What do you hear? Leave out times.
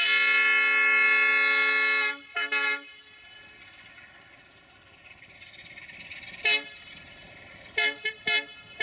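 060-DA (LDE2100) diesel-electric locomotive sounding its horn.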